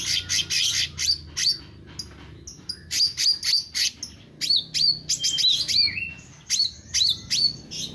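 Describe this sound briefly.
A caged meranti, a green leafbird, singing at full volume.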